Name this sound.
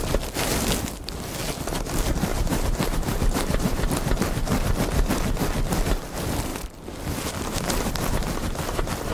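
fuel pump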